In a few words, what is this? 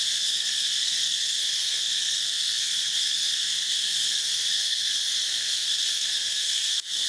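insects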